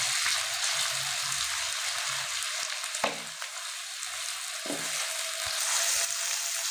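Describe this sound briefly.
Grated onions frying in hot ghee in a pan: a steady sizzle, with a few light knocks of a utensil against the pan as they are stirred.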